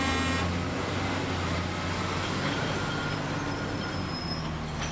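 A large truck's engine running steadily, with a horn toot lasting about half a second at the start.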